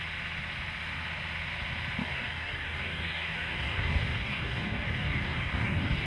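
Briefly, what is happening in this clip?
ALLTRACK AT-50HD tracked carrier running through snow: a steady low engine note under the noise of its tracks, with some wind on the microphone.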